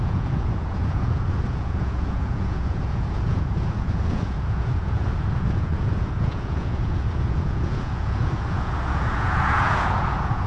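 Steady low rumble of a vehicle driving on a paved road, with wind noise. Near the end an oncoming car passes, its whoosh swelling up and fading away.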